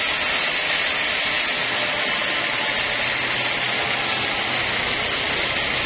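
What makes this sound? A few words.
band saw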